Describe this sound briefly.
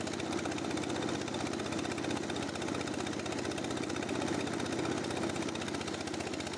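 Motorized rice thresher running loudly and steadily, its spinning drum stripping grain from bundles of rice stalks as they are fed in.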